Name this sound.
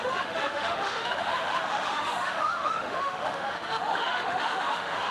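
crowd laughter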